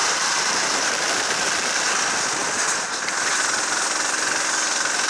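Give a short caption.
Go-kart engine running hard, heard from a camera mounted on the kart, its pitch climbing several times as the kart accelerates out of corners.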